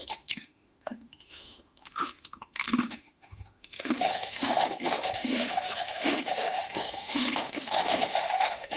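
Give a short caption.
Mamee Ghost Chili Pepper Black Crisps being chewed close to the microphone: irregular crunches with short gaps.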